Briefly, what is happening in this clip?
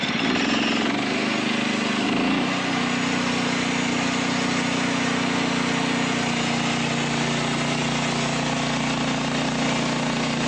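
Norwood LumberMate portable bandsaw mill's Kohler gas engine running under load as the band blade saws through a poplar log, throwing sawdust.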